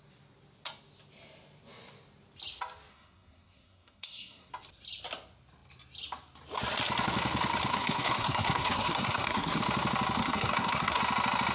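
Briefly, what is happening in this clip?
Clicks and knocks of parts being fitted.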